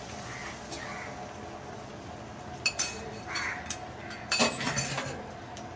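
Kitchen utensils clinking while a dish is stirred in a pan, with a sharp clink about three seconds in and a quick run of louder clinks near five seconds, over a faint steady hum.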